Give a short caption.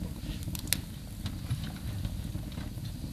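Wood fire crackling in a fire pit, with a few sharp pops over a steady low rumble.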